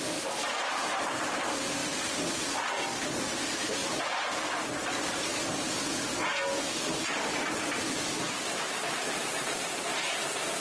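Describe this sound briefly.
South African Railways class 19D steam locomotive heard from the footplate while running: a loud steady hiss of steam over the clatter of the moving engine.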